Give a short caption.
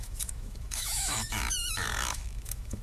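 Double-sided adhesive tape being slowly pulled out from under a laptop LCD panel.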